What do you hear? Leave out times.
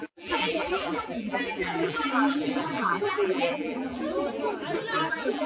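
Many people talking at once in a room: steady crowd chatter.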